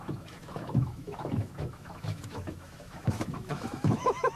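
Dull knocks and thumps on an aluminium boat's deck as the crew move around during the fight with the fish. Near the end comes a quick run of four short pitched calls.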